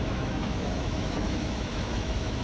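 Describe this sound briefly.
A steady loud rumbling background noise.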